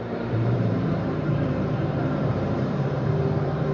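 Steady background noise of a large hall between announcements over a public-address system, with a low sustained hum whose pitch shifts a couple of times.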